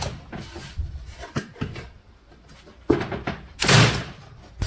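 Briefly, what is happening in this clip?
Pneumatic nail gun firing into MDF.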